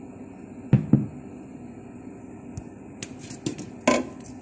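A ladle knocking and clinking against the pot as it is stirred through sugar syrup: a few scattered knocks, the loudest about four seconds in.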